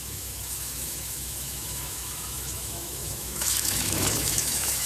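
Sliced onions frying in hot ghee in a frying pan, a steady sizzle. About three and a half seconds in, the sizzle turns suddenly louder as chopped tomatoes go into the hot fat.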